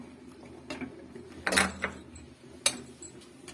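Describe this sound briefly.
A flat spatula scraping and knocking against a kadai as chicken in a thick sauce is stirred: irregular scrapes and clinks.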